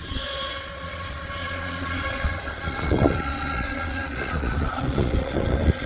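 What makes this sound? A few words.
RC boat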